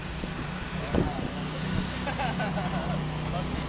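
Indistinct voices of people nearby over a steady low hum, with a brief knock a little over a second in.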